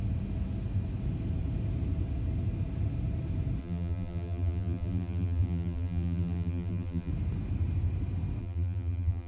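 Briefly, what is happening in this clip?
High-speed passenger train running at speed, heard from inside the carriage: a steady low rumble.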